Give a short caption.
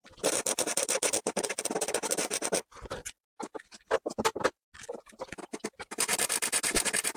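MIG welder crackling as it welds a 2 mm steel repair plate into a car's chassis leg.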